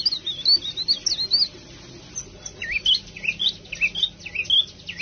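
Caged songbirds chirping: a fast run of short, high chirps for about two seconds, then, after a brief lull, a string of lower, dipping chirps at about two a second that cuts off suddenly at the end.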